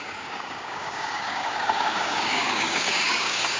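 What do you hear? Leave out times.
Highway traffic going by on a concrete road.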